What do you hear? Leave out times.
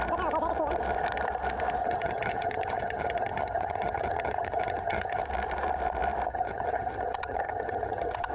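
Mountain bike riding over a stony dirt trail: a steady hum from the camera mount under irregular clicks, knocks and rattles as the bike rolls over stones, with a few sharper knocks.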